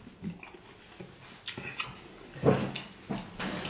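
Close-miked mouth sounds of a man chewing food, with scattered short smacks and a brief voiced sound from the throat about two and a half seconds in.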